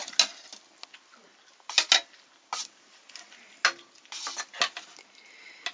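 Metal spoons clinking and scraping against steel plates during a meal, in scattered sharp clicks about once a second.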